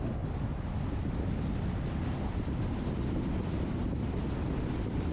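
Steady low rumble of a car on the move, with wind noise on the microphone.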